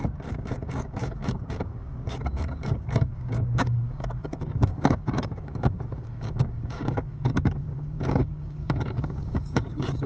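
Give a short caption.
Socket ratchet clicking in quick runs as the bolts of a steering mounting bracket are tightened into a fibreglass boat console, with a steady low hum underneath.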